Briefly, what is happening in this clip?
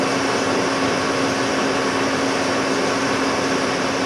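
Metal lathe running with its chuck spinning while turning down a trailer-jack screw: an even mechanical hum with a constant low tone and a fainter higher one.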